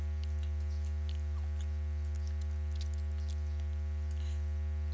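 Steady low electrical hum with a buzzy ladder of overtones, typical of mains hum in the recording, with a few faint ticks.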